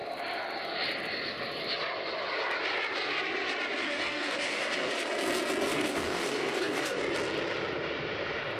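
Jet noise from the Lockheed Martin F-22 Raptor's twin Pratt & Whitney F119 turbofans as it makes a tight turn past, growing louder to a peak about five and a half seconds in. A sweeping tone dips and rises through the noise as the jet goes by.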